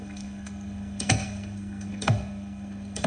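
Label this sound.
knocking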